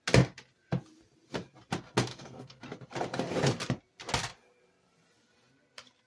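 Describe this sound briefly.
Plastic CD jewel cases being set down and stacked in a cardboard box.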